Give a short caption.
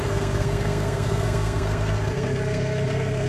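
Hidea 15 hp outboard motor running steadily, driving an inflatable boat along.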